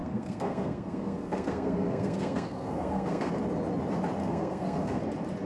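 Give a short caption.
Meitetsu electric commuter train running along the track, heard from the driver's cab: a steady rumble of wheels and motors with the clickety-clack of the wheels passing over rail joints.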